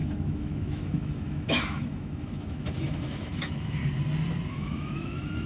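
Dubai Metro train running, heard from inside the carriage: a steady low rumble with a few sharp clicks, and from about four seconds in a motor whine that rises in pitch and then holds steady as the train gathers speed.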